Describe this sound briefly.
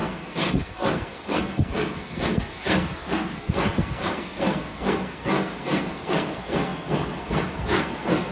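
Steam locomotive working hard, its exhaust chuffing in a steady, even rhythm and growing louder as it approaches.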